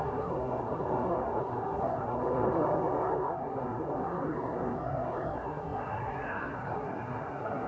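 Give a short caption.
Mitsubishi F-2B fighter's single F110 turbofan engine on landing approach with gear down: a loud jet roar with a high whine that dips, climbs and falls again as the jet comes closer.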